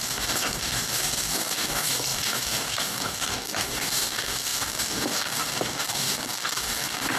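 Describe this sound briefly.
Close-up eating sounds: wet chewing, lip smacks and sharp mouth clicks while meat is bitten and gnawed off a bone, with clear plastic gloves crinkling now and then.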